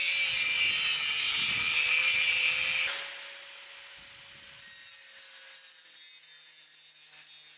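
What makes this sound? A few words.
power tool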